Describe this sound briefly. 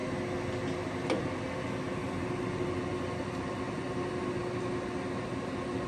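LeBlond Regal servo-shift engine lathe running under power, its spindle turning: a steady, smooth hum of the headstock gearing with a few steady tones in it. A few short sharp clicks sound scattered through.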